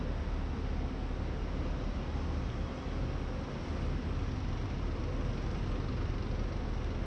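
A double-decker coach's diesel engine running with a steady low rumble.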